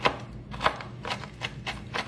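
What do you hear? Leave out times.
A knife chopping shelled roasted pistachios on a wooden cutting board.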